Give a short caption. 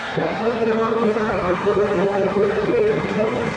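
Basketball game sounds in an arena: a ball bouncing on the court amid crowd voices.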